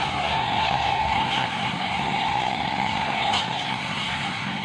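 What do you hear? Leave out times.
Backpack brush cutter's small engine running steadily at high speed as the blade cuts through grass and weeds, with a few short sharp ticks where the blade strikes stems.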